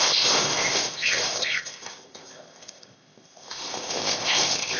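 Plastic bread bag crinkling as a loaf is handled, falling silent for about a second and a half midway, then more rustling with a knife sawing through the bread crust.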